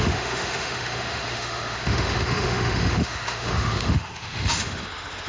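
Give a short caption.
Tractor engine running steadily while pulling a disc plough through soil, with several bursts of low rumble over it.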